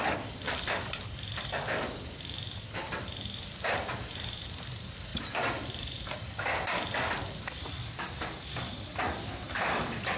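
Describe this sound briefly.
Eating sounds: irregular bites, chewing and fork and spoon clinks on plates as roasted beef ribs are eaten. A steady, shrill chirping of night insects runs underneath.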